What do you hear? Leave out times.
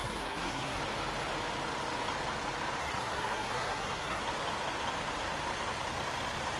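Diesel engines of parked semi trucks idling steadily: a constant low rumble with a faint held tone above it.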